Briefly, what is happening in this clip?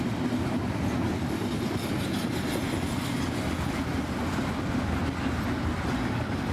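BNSF double-stack container train rolling past at close range.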